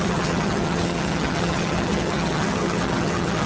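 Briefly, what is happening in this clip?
Radio-controlled model airplane's engine running loud, heard from a camera mounted on the plane in flight, with heavy wind rush.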